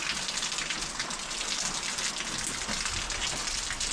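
Steady rain falling, a continuous hiss with many small drop hits.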